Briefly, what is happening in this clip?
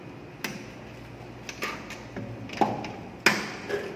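Irregular clicks and taps of a screwdriver and plastic relay parts as a faulty thermal overload relay is unfastened from the contactors in a motor-control panel.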